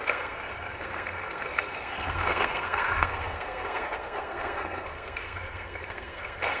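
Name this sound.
skateboard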